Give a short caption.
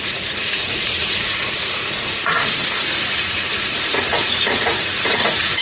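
A spatula stirring and scraping melting butter in a stainless steel frying pan.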